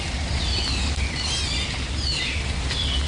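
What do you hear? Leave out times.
Steady rain pattering, with birds chirping and singing over it again and again, and a few sharp ticks of dripping water.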